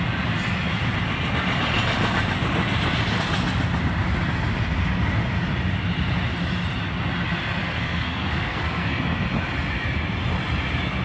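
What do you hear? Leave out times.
Florida East Coast Railway intermodal freight cars (double-stack container well cars and trailer flatcars) rolling steadily past, a continuous loud rumble with wheels clacking over the rail joints.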